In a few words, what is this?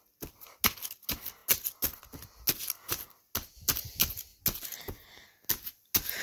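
VHS cassette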